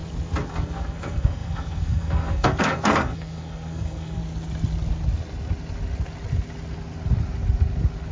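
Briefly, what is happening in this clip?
A knife cutting through a crisp fried fish patty and scraping across a metal wire cooling rack.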